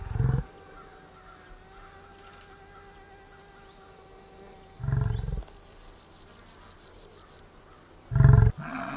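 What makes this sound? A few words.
water buffalo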